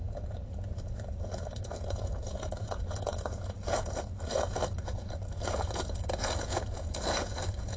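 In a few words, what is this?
plastic packaging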